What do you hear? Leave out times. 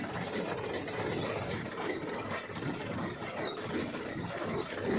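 Rock crusher running with rock going through it: a continuous clatter and grinding of stone, full of small knocks.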